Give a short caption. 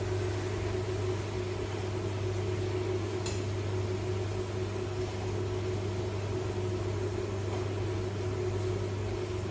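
Puri frying in hot oil in a wok with a faint, even sizzle, under a steady low machine hum, with a few light clicks of the slotted spoon against the wok.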